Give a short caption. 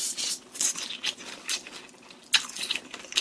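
Close-miked chewing of crispy rice-battered fried chicken: a dense run of irregular crunches and crackles.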